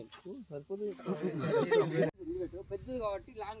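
Several people's voices calling and shouting over one another, loudest just before a sudden cut about two seconds in, then voices again.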